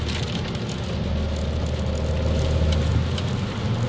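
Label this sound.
rain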